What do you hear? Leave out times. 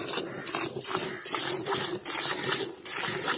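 Hand milking of a cow.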